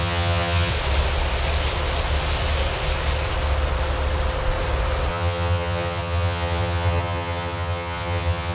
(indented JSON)
{
  "title": "Srem, Municipal Ecologic Park of Wlodzimierz Puchalski, swamps - wind in rushes",
  "date": "2012-08-12 11:15:00",
  "description": "wind moving tall rushes",
  "latitude": "52.09",
  "longitude": "17.01",
  "altitude": "71",
  "timezone": "Europe/Warsaw"
}